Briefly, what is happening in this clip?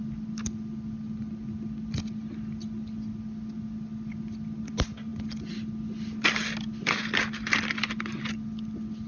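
Plastic LEGO minifigure parts being handled and pressed together.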